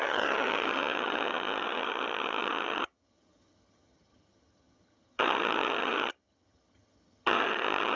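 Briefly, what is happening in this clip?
Icom IC-3200A dual-band transceiver's speaker giving a steady static hiss.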